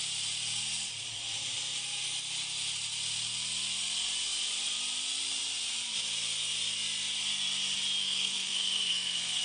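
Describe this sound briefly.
Honda Crossrunner's V4 engine and exhaust being ridden hard, the pitch climbing and dropping again and again as it revs up and shifts through the gears, under a steady high hiss.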